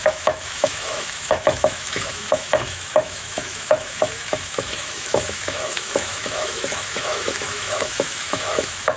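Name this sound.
stirring in wok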